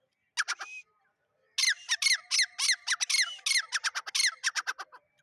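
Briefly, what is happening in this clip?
Male grey francolin (teetar) calling: a short cluster of sharp notes.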